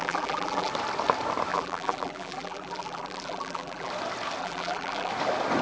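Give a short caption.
Water splashing and churning as the wheels of a heavy radio-controlled four-wheel robot drive through a shallow pond.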